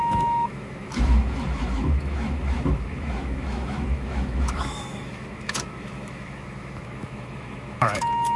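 A 1985 Camaro Z28's carbureted 383 stroker V8 cranks on the starter for about four seconds without catching, a cold start failing in deep cold with its chokes removed. A steady high warning tone stops just before the cranking and comes back near the end, after a click.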